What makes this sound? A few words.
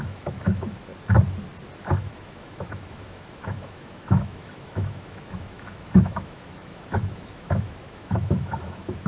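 kayak hull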